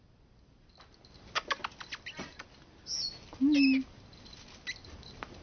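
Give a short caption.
Lory parrots on a perch.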